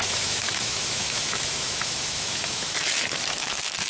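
A steady faint hiss with scattered small ticks, then about two and a half seconds in, loud crinkling and crackling of the plastic MRE flameless ration heater bag being handled and folded over.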